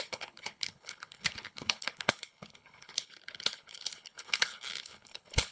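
Clear plastic blister packaging being pulled and peeled off its cardboard backing, crinkling and cracking in quick, irregular snaps, with one louder crack near the end.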